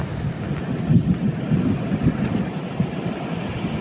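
Sea surf washing against a rocky shore, with an uneven low rumble of wind buffeting the microphone.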